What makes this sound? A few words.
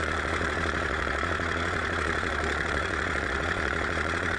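diesel engine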